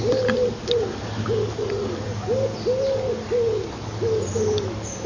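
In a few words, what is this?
bird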